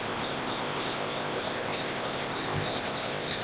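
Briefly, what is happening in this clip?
Steady outdoor ambience: an even hiss under a high, rapidly pulsing insect chorus.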